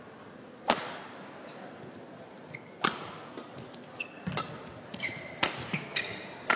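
Badminton rally starting about half a second in: sharp, ringing strikes of rackets on the shuttlecock every one to two seconds, with short squeaks of court shoes on the floor between the strikes.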